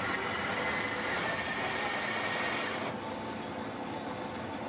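Cafina bean-to-cup coffee machine grinding beans: a steady whirr with a high whine that stops about three seconds in, leaving the quieter hum of the machine's pump starting the brew.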